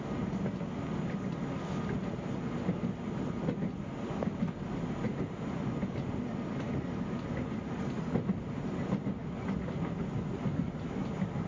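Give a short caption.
New York City Subway A train running along the track, heard from inside the front car: a steady rumble of wheels on rail with rapid clicks over the rail joints.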